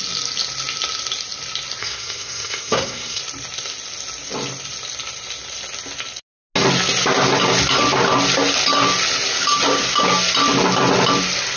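Sliced onions sizzling in hot oil in an aluminium pressure cooker. After a brief gap about halfway through, the frying is louder and a metal ladle scrapes and clicks against the pot as the onions are stirred.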